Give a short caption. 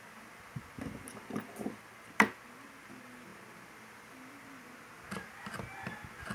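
Small clicks and taps of a thin metal tool against an electric drill's armature and plastic housing as grease is worked onto the gear.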